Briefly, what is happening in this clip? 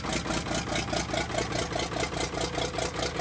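Allis-Chalmers D17 Diesel tractor's six-cylinder diesel engine idling shortly after a cold start, with a steady, even pulsing beat.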